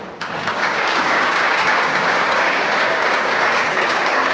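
Audience applauding, starting about half a second in and then running on as steady clapping.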